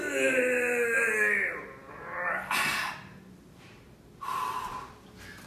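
A man's long groan of effort, falling in pitch over about two seconds, from the strain of push-ups. It is followed by a sharp breath and a shorter gasping exhale near the end.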